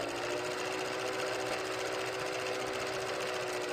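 Old film projector running: a steady, rapid mechanical clatter with a constant motor hum.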